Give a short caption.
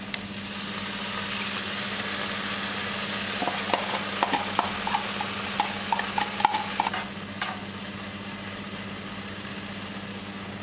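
Food frying in oil in a pan: a continuous sizzle that turns louder or quieter abruptly several times, with a utensil stirring and scraping against the pan in a few short clicks. A faint steady low hum runs underneath.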